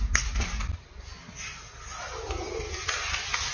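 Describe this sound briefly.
Crinkly coloured paper on a cardboard tube rustling and crackling in short bursts as cats bat and bite it on a tile floor.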